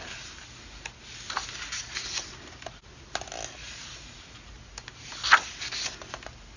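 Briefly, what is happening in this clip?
Pages of an album photobook being turned by hand: faint paper swishes and rustles now and then.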